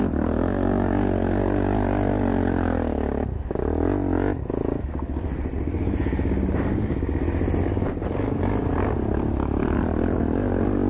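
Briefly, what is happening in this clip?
Motorcycle engine running while riding, its pitch shifting a little with speed.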